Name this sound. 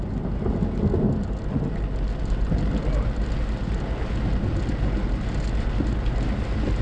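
rain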